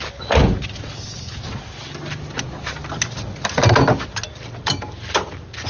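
Low steady hum of a car, with a series of sharp knocks and clicks: the loudest about half a second in, a cluster around four seconds in, and a few smaller ones after.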